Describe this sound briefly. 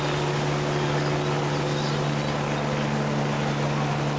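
Helicopter droning steadily as it flies away after lifting off, heard over a loud, steady rush of water.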